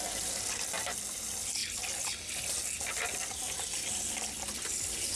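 Kitchen tap running steadily into a stainless steel sink while hands rinse coffee maker parts under the stream, the water splashing off them.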